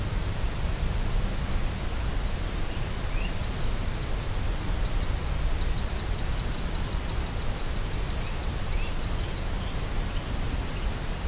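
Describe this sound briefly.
Steady high-pitched trill of insects over a low rumble.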